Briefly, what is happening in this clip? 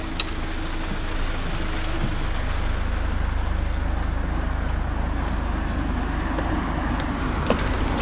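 A road vehicle passing close by.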